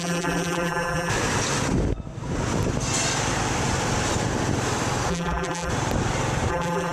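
Motorbike engine running steadily under a rush of wind and road noise, heard while riding on the bike through city traffic. The sound dips sharply for a moment about one and a half seconds in.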